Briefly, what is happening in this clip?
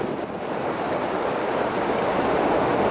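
Jet airliner's engines at takeoff power as it climbs away: a loud, steady rushing roar with no distinct tones.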